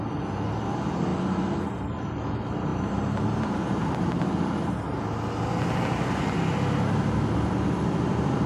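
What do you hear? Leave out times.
A truck engine idles steadily with road noise, heard from inside the cab.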